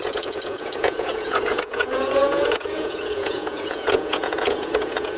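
Metal clicks, taps and scrapes of a screwdriver working on the steel column-shifter linkage, with a short rising squeak about two seconds in, over a steady hum.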